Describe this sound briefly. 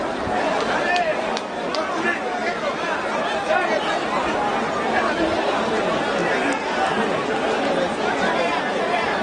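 A crowd of people all talking at once: a steady babble of many overlapping voices, with no single voice standing out.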